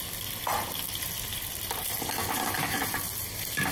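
Bacon and quartered button mushrooms sizzling in olive oil in a frying pan over a gas flame. There is one sharp knock about half a second in, then a metal spoon scrapes and clinks against the pan as the pieces are stirred.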